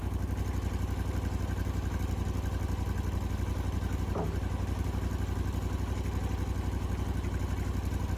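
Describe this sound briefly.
An engine running steadily at an even speed.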